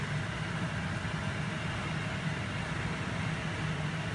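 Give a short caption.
Aircraft ground air-conditioning unit (AC 2030DE) running steadily: a continuous engine and blower noise that holds at one level.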